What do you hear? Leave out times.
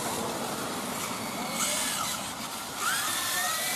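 1/10 scale Kyosho Fazer MK2 electric RC touring cars racing, their motors whining up and down in pitch as they speed up and slow down, over a steady hiss.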